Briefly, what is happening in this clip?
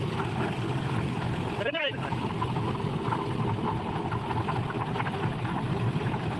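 Portable drum concrete mixer's engine running steadily with the drum turning, while the drum is tipped to discharge a batch of wet concrete.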